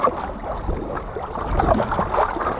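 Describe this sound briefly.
Water splashing and sloshing around a one-person outrigger canoe as it is paddled through choppy sea, with irregular splashes from the paddle blade entering and leaving the water. A steady low rumble of wind on the microphone runs underneath.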